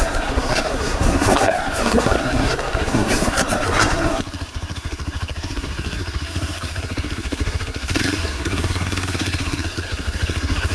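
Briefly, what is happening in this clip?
Hero Xpulse 200 single-cylinder motorcycle engine running as the bike is ridden over a rough off-road trail.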